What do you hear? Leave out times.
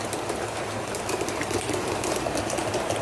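Model passenger train running along model railway track, its wheels rumbling and clicking irregularly over the rail joints.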